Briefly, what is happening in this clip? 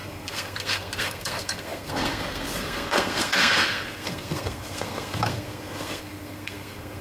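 Hand work with tools and small parts: scattered clicks, rustles and light knocks.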